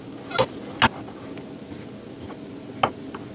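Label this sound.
heat gun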